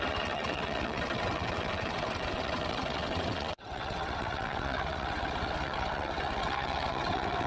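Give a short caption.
Ford 4000 tractor engine running steadily with an even beat while hitched to a trailer loaded with logs.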